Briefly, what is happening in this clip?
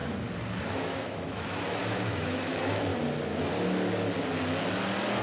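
Monster truck's supercharged V8 revving hard as the truck spins on the dirt, its pitch climbing and falling over and over.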